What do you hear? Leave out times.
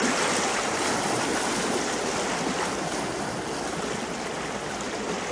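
Flood-swollen river rushing steadily through a concrete channel, fast brown water churning at high flow.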